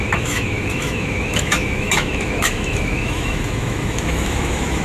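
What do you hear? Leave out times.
Metal spatulas tapping and scraping on a steel flat-top griddle as a burger is cooked in an egg wrap: a handful of sharp clicks.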